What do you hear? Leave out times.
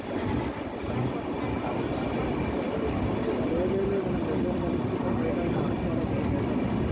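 Indian Railways passenger train rolling out of a station, heard from inside a coach.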